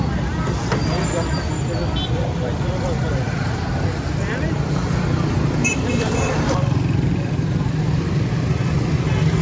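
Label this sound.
traffic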